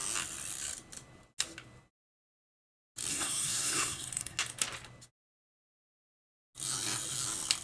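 Paper rustling and crackling as a hand rubs a sheet flat onto a taped journal page, in three stretches of about two seconds each with a few sharp crackles.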